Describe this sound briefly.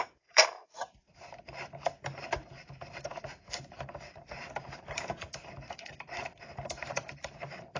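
Handling of a small plastic toy mechanism.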